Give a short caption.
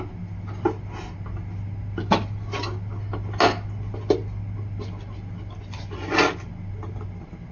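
Plastic parts of a bird feeder being handled and fitted together: scattered light clicks and knocks as the grid-shaped stand is seated on the feeder body.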